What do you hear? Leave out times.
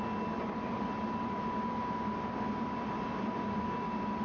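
Running noise inside a Tobu 20050 series commuter train car at steady speed: a continuous rumble of wheels on rail, with a steady high whine that holds one pitch throughout.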